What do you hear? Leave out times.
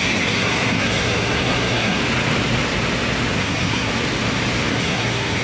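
Steady rain falling, a continuous hiss.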